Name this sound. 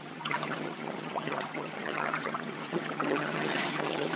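wading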